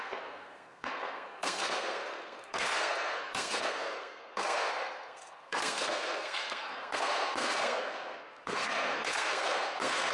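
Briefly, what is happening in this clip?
Gunfire from an outdoor shooting range.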